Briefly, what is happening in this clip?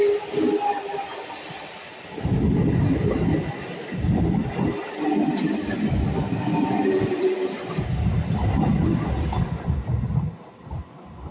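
Howrah local electric multiple-unit train running past a level crossing, its wheels clattering and rumbling unevenly over the rails.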